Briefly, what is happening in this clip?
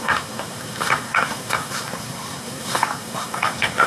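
A Shiba Inu puppy nosing and pawing at the wooden sliding discs of a dog puzzle toy.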